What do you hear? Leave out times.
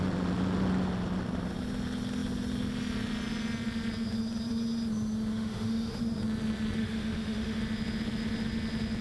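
Aphid X450 quadcopter's electric motors and propellers, heard through its onboard camera: a steady multi-toned whine that shifts slightly in pitch.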